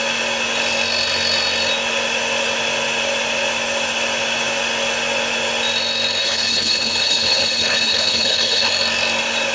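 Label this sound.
tool grinder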